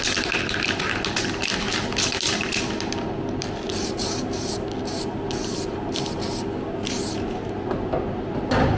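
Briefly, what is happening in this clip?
An aerosol can of copper weld-through primer shaken hard.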